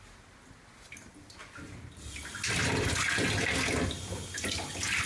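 Tap water running from a faucet into a stainless steel sink and splashing over a Van Dyke Brown print held under the stream, rinsing off the unexposed emulsion. The water comes on a little before halfway through and runs steadily after that.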